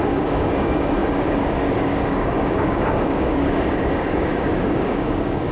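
Jet engines running at an airport: a steady, even rumble with a low hum, with two faint brief sounds about two and a half seconds in.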